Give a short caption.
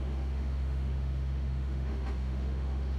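Concrete mixer trucks' diesel engines running steadily with a deep, even note.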